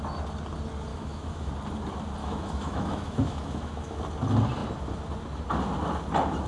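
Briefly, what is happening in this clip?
Zoomlion and Caterpillar excavators' diesel engines running steadily under load as their buckets dig into a rocky bank. Frequent clanks and knocks of rock and broken concrete against the steel buckets.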